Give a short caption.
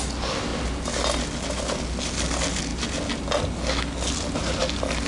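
Dark couverture chocolate shavings rustling and crackling as gloved hands press them onto the whipped-cream sides of a cake, with a few sharper clicks of flakes and fingers against the metal turntable.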